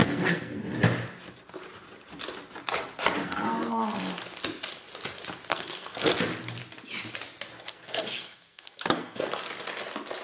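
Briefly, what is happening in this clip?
A cardboard toy box being cut open with scissors and unpacked: irregular snips, clicks and thunks, with cardboard and plastic packaging rustling and crinkling.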